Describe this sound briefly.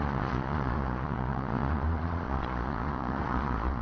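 Steady city street traffic noise with a deep rumble, picked up by a phone's built-in microphones, with a few faint clicks through it.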